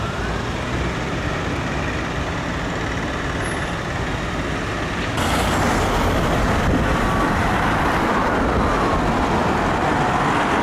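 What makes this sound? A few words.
siren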